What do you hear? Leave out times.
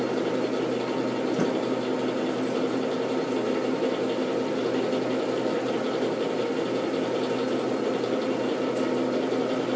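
Metal lathe running steadily with a constant whine while a boring bar takes one more cut inside the bore of a hardened steel gear.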